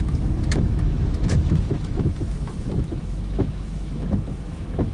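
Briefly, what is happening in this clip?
Heavy rain heard from inside a car's cabin.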